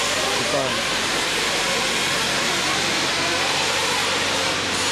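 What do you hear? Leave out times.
Several 1/8-scale RC truggies racing together, their motors revving up and down continuously as they go round the track, with people's voices in the background.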